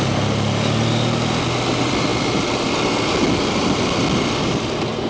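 Husqvarna Norden 901's parallel-twin engine running at low, steady revs on a slow ride over a rocky gravel track. About one and a half seconds in, its steady hum fades under a rough, even rumble of riding noise.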